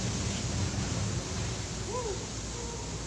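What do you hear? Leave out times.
Steady low rumbling noise of wind and harbour background.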